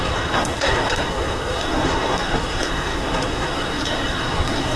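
Oil sizzling faintly in frying pans over a steady low hum, with a single sharp clink of the metal wok a little under a second in.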